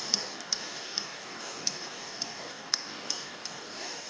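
About eight faint, sharp clicks spread irregularly over near silence: a stylus tapping on a tablet screen while handwriting.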